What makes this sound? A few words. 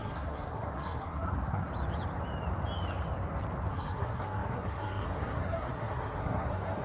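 wind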